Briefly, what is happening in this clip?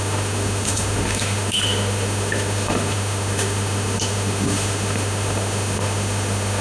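Sipping and swallowing mouth sounds of a man drinking a cold soft drink from a glass, with a few short wet clicks.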